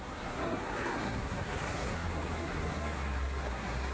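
An off-road 4x4 churning through deep mud and water, its engine pulling under load with a deep steady rumble, mixed with the splashing and slurry of the tyres.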